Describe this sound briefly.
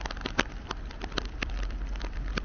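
Rain pattering, with many irregular drops ticking close by over a steady low rumble, all played in reverse.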